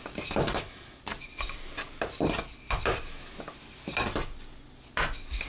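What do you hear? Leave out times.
Wooden rolling pin rolling out naan dough on a wooden board, with frequent irregular knocks and clatters of the pin against the board.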